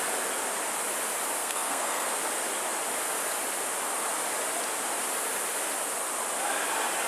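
Many air-resistance rowing ergometers running together during a race: their flywheel fans whooshing, blended into one steady rushing noise.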